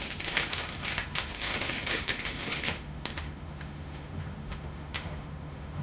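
Small clear plastic packaging bag crinkling as a part is pulled out of it: quick dense crackles for about three seconds, then a few separate clicks.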